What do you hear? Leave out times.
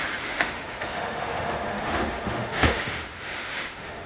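Thin black plastic garbage bags rustling and crinkling as they are handled.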